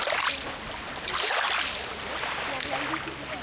Duna River Beach ZOOM0001
vast, Nature, beach, shore, Peoples, water, Humans, waves, Wind, Spring, Ocean, River, sea, soundscape